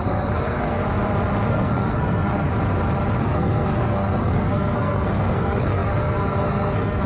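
Quadcopter drone's motors and propellers buzzing steadily in flight, a hum of several tones together that wavers briefly in pitch near the start.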